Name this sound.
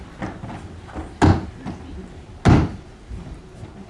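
chairs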